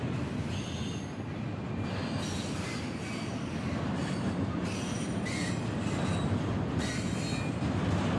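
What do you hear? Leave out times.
Double-stack intermodal container cars of a freight train rolling past close by: a steady heavy rumble of steel wheels on rail, with irregular clanks and short high-pitched wheel squeals.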